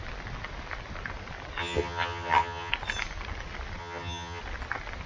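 Steady rain falling on the lake and shoreline, with scattered close drips and patters of drops. A few faint high chirps come about halfway through.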